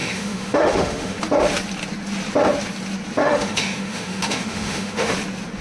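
A metal utensil knocks and scrapes against a cooking pan about once a second while phulauri fritters fry in oil, with a faint sizzle and a steady low hum underneath. The knocks grow weaker in the second half.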